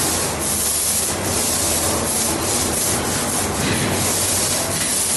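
Paint roller on an extension pole rolling paint across a ceiling: a continuous rubbing swish that swells and fades with the strokes.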